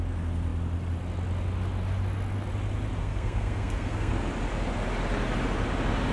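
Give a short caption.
Road traffic.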